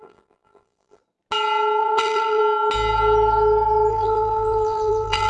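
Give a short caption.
Large brass temple bell struck by hand.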